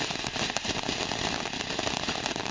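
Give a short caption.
Ground fountain firework spraying sparks: a steady hiss thick with fast crackling that keeps up evenly.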